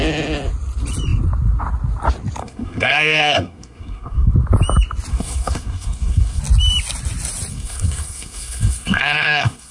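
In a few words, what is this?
lamb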